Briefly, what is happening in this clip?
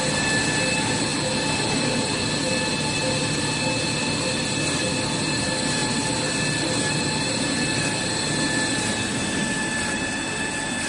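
Toilet paper converting machinery running steadily, a constant mechanical din with several high, steady whines.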